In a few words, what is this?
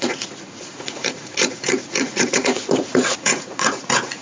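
scissors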